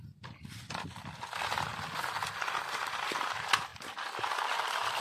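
Remote-control toy car driving over sandy, gravelly ground: its small electric motor and plastic wheels make a steady rough rattling noise from about a second in, with a sharp click near the middle.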